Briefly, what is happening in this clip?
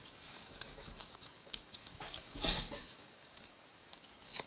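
Hands handling paper and cardstock crafting pieces on a desk: scattered soft rustles, scrapes and small taps, with a faint steady hiss underneath.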